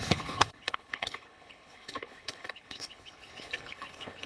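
Clicks and knocks from handling at first, then a quick run of about a dozen short, high chirps, several a second, from a small animal calling. A rustle comes in near the end.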